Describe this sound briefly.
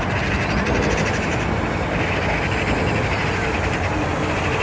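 Wind rumbling on the microphone outdoors.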